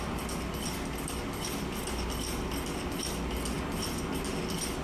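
Egg-beater drawing machine running: a steady whir and low hum with light ticks about three times a second as the whirling pens tap dots onto the paper.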